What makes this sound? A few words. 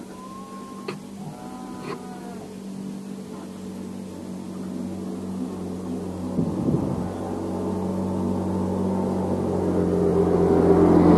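motorcycle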